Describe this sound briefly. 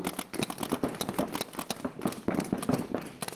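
Paintball markers firing in rapid, irregular volleys, many sharp pops overlapping.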